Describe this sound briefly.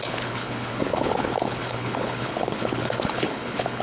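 Small metallic clicks and taps from a hard drive's top cover being set in place and its screws driven in with a Torx screwdriver, one short click after another with pauses between, over a faint steady hum.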